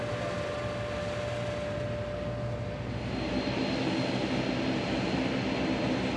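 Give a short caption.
Propeller aircraft engine running steadily in flight, the Yak-50's radial engine.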